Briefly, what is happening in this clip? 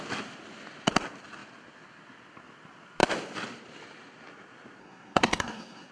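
A Magnus Flip Out 14-shot consumer fireworks cake firing.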